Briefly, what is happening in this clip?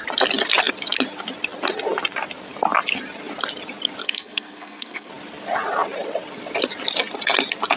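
Close-miked wet chewing and mouth smacking of creamy macaroni and cheese, with irregular sharp clicks and smacks.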